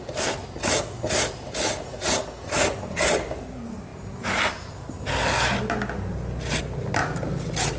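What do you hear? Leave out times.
Raw green papaya being shredded on a sharp hand-held shredder.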